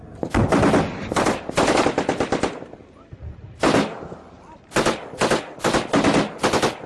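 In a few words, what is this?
gunfire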